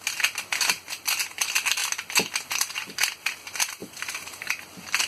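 X-Man Volt Square-1 puzzle being turned and sliced by hand, a rapid, uneven run of small plastic clicks and clacks.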